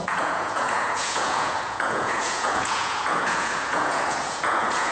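Table tennis rally: a celluloid ball clicking off rubber paddles and bouncing on the table, back and forth.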